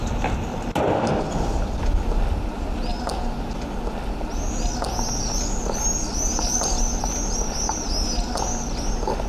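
A car door slams shut about half a second in, then high heels click on a stone street. Birds chirp rapidly and repeatedly in a high pitch from about halfway through.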